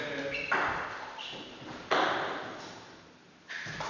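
Table tennis ball being struck by bats and bouncing on the table during a rally, a few sharp pings ringing on in the reverberant hall, the loudest about two seconds in.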